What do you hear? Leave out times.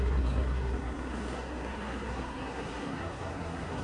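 Motor scooter riding along a street.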